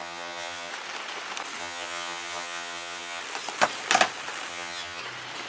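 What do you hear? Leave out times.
Steady rain falling on surfaces.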